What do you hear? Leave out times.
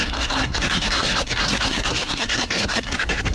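Hand-held ice scraper scraping crusted sleet and ice off car window glass in rapid, repeated strokes.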